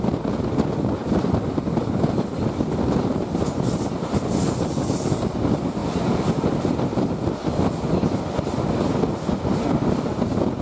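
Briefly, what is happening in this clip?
Running noise of a passenger train heard from an open coach window at speed: a loud, steady rumble of wheels on rails with rushing air.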